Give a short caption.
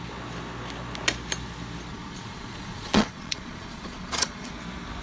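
Hands and a knife working at a cardboard toy box to free what is packed inside.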